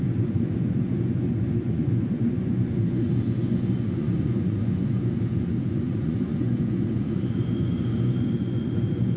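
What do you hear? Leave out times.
Steady roar of engines and airflow heard inside the cabin of a Boeing 777-200ER during its descent on approach, deep and even throughout.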